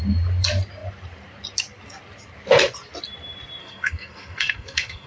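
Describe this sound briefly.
Scattered small clicks and taps of people eating a meal, from dishes, utensils and chewing.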